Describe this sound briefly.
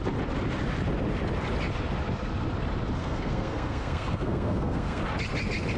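Rental go-kart running at speed on an indoor track, heard from a camera mounted on the kart: a steady rush of motor and wind noise, with several short, high tyre squeals as it slides through corners.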